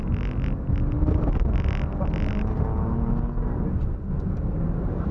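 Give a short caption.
2015 Ford Focus 1.0 EcoBoost turbocharged three-cylinder, heard from inside the cabin, revving up and falling off again and again as the car is driven hard, over a heavy low rumble of road and tyre noise.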